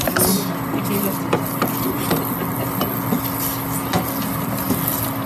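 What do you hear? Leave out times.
Wooden spoon stirring and knocking a stiff choux dough around a stainless-steel saucepan as the paste is dried over the heat.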